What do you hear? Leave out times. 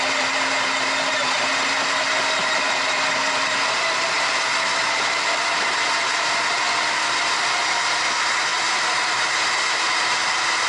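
Sun Joe electric wood chipper running continuously as brush branches are fed in and chewed into chips, its motor whine sagging in pitch and recovering as it takes the load.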